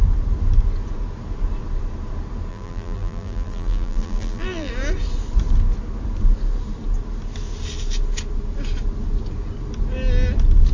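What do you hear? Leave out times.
Steady low rumble of a car cabin.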